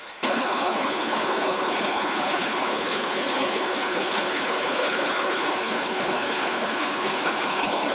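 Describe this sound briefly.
Coated bread sandwich squares deep-frying in a fryer full of hot oil.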